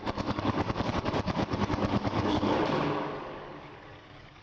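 Paintball marker firing a rapid stream of shots, about a dozen a second. The shots weaken and fade out about three seconds in, leaving a steady noise, as the marker's air tank runs out.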